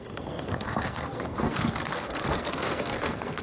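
Tissue wrapping paper rustling and crinkling in irregular crackles as a sneaker is unwrapped and lifted out of its shoebox.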